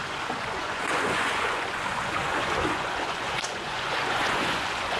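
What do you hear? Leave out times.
Swimmer splashing through pool water.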